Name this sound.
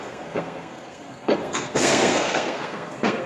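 firecracker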